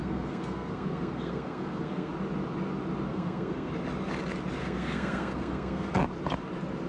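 A steady low droning hum, with two short sharp knocks about six seconds in, the second following the first closely.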